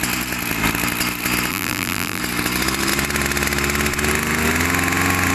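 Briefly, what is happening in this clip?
Small two-stroke brush cutter engine, a 37–38 cc Kawasaki on a Maru cutter, idling.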